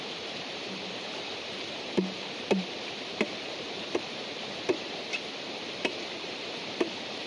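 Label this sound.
machete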